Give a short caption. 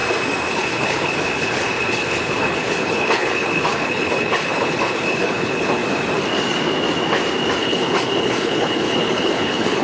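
R160 subway train pulling out of the station.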